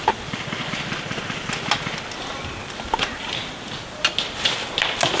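Airsoft guns firing: scattered sharp cracks of single shots, with a quick run of four or five louder shots near the end.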